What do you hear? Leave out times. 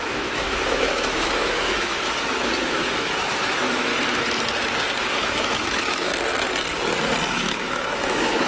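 Model Empire Builder passenger train running past on layout track.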